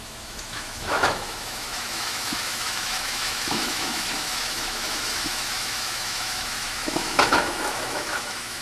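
Food sizzling in a hot frying pan on the stove, a steady hiss that builds about a second in. Two short clattering knocks of pan or utensil, one about half a second in and one near the end.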